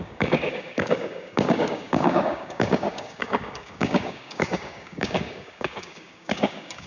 Soundscapes > Urban
Teufelsberg footsteps
walking around one of the Teufelsberg domes. Great space for reverberation